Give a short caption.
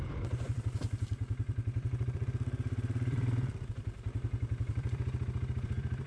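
Polaris ATV engine running as the quad is ridden along a dirt trail, a steady low putter of firing pulses.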